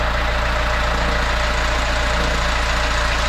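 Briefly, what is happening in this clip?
Sailboat's inboard diesel engine running steadily at idle with an even, loud low hum, having been got going again after its fuel system was bled of air.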